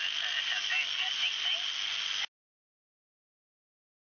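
A ham operator's voice received on 80 metres through an amplified crystal set with a beat frequency oscillator. It sounds thin and narrow over hiss, and cuts off abruptly about two and a half seconds in.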